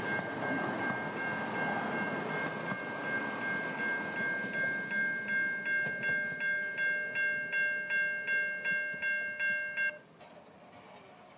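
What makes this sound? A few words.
level crossing bell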